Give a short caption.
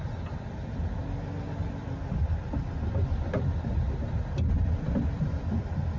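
Trailer hitch and jockey-wheel crank being worked by hand: a few sharp metal clanks and knocks.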